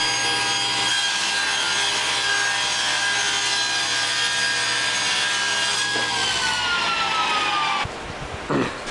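Table saw running as it cuts the corners off a square cherry leg blank, a steady whine. About five and a half seconds in its pitch slowly falls for two seconds, then the sound cuts off abruptly.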